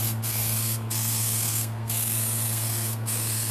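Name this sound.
spray can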